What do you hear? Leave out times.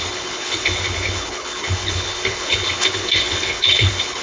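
Keys typed on a computer keyboard.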